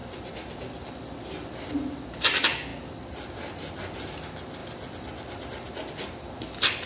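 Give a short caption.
Small flat paintbrush scraping paint onto dish-towel fabric along a stencil edge: faint dry scratchy strokes.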